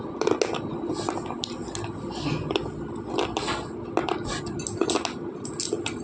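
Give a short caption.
Slate pencil being chewed: hard, dry crunching and cracking between the teeth.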